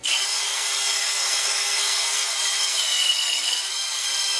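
Electric drill running at speed, driving the input shaft of a Tuff Torq K46 hydrostatic transaxle while the transaxle's brake is tested. It starts suddenly just after the beginning and whines steadily, its pitch sagging briefly about three seconds in.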